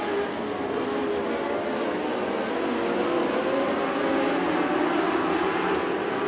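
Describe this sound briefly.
Mod Lite dirt-track race car engines running at racing speed.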